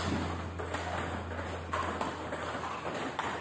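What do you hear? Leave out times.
Table tennis balls clicking off bats and bouncing on the table in quick, uneven succession during a multi-ball forehand topspin drill, over a low steady hum.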